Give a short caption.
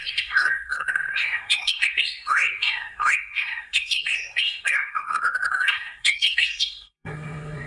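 White-rumped shama singing: a fast, varied stream of loud whistled phrases and chattering notes.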